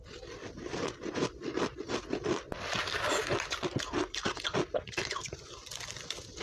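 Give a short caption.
Close-miked crunching and chewing of blender-crushed powdery ice, with a metal spoon scraping through the ice in a plastic tub. Dense, rapid crackling crunches throughout.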